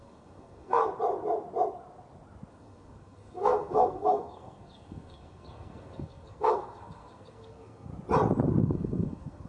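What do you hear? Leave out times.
A dog barking over and over behind a wooden fence.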